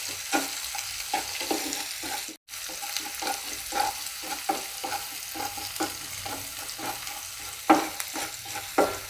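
Wooden spatula stirring and scraping chopped garlic and green chillies around a non-stick wok, with light knocks a few times a second over a faint sizzle of hot oil: the garlic and chillies being sautéed. The sound drops out briefly about two and a half seconds in.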